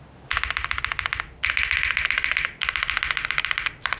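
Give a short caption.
Typing on a Class65 custom mechanical keyboard built plateless with Durock POM switches: rapid runs of key clacks, broken by several short pauses.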